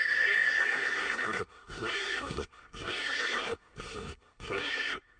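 Horse whinnying: one long, loud call, then five shorter, weaker pulses that fade away.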